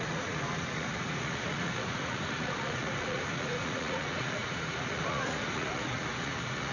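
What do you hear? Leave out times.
Idling fire truck engines giving a steady low hum, with voices in the background.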